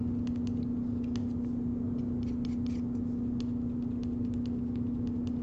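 Metal palette knife scraping and tapping as it works oil paint on palette paper: a scatter of faint, short, irregular scrapes over a steady low hum.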